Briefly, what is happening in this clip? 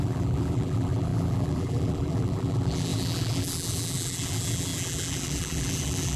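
TIG welding arc on stainless steel pipe hissing in long stretches over the steady hum of the welding machine.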